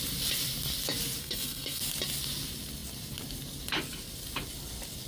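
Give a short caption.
Sliced onions and sweet peppers sizzling as they fry in a metal pan, with a metal spatula stirring them and scraping and clicking irregularly against the pan.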